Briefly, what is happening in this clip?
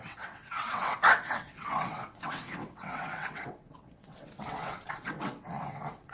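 Small Chihuahua-pug mix dog growling in ragged, continuous runs as she spins chasing her tail.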